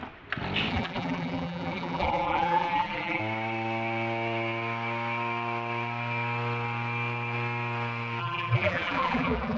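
Small 23 cc TL231 two-stroke engine idling. It is throttled up at about two seconds in, held at full speed for about six seconds while driving a hedge-trimmer and leaf-blower head through a flexible shaft, then drops back to idle near the end.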